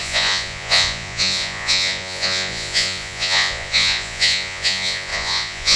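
Metal spatula scraping and knocking against a wok while food is stirred over the gas flame, in a steady rhythm of about two strokes a second.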